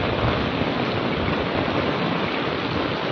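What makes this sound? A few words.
rain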